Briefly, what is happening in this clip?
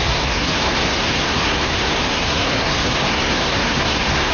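Heavy thunderstorm downpour: steady, loud rain pouring on pavement and parked vehicles.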